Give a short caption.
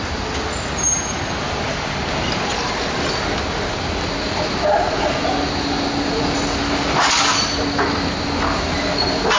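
City street traffic with an electric tram on the move.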